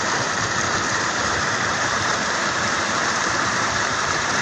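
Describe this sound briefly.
Steady rushing of fast-flowing canal water, an even, unbroken hiss.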